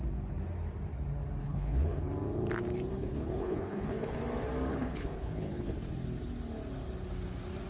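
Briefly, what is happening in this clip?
Subaru BRZ's flat-four engine revving up and down as the car drifts around a wet skid pad, its pitch rising and falling again and again.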